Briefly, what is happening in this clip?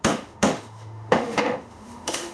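A metal rod knocking and prising at the blocked ceramic honeycomb core of a cut-open diesel particulate filter: a quick run of about eight sharp knocks.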